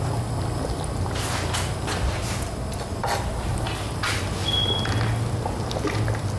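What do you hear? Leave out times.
A large aluminium stockpot of liquid boiling, with a steady low hum underneath, as metal tongs search through it for chicken pieces, clicking against the pot a handful of times.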